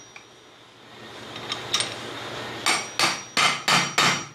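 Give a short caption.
Hammer blows on a steel tool seated in a car flywheel.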